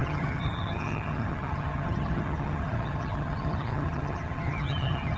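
Low, uneven rumble of wind on the microphone, with small birds chirping now and then.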